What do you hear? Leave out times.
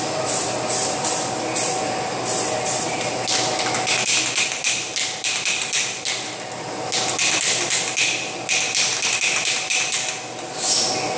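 Aerosol spray paint can hissing in many short bursts.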